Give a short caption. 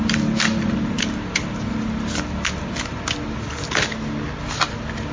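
Tarot deck being shuffled by hand: a rapid, irregular run of sharp card clicks and slaps.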